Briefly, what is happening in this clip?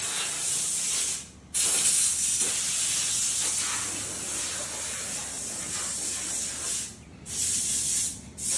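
Loud, steady hiss, broken a few times by sudden brief gaps.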